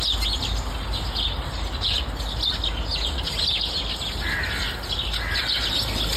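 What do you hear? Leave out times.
Small songbirds chirping on and off throughout.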